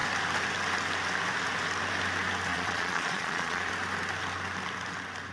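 Large auditorium audience applauding, a dense steady clapping that dies away near the end.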